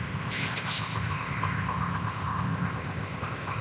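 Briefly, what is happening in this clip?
Steady outdoor background noise: a low hum under a continuous high, thin whine.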